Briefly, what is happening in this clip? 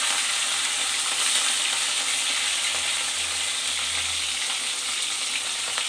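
Katla fish steaks coated in salt and turmeric frying in hot mustard oil in a kadai.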